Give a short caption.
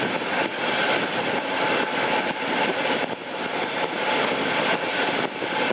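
DB class 218 diesel-hydraulic locomotive working hard up a steep grade, heard from an open coach window behind it, under a steady rush of wheel, rail and wind noise with faint engine tones.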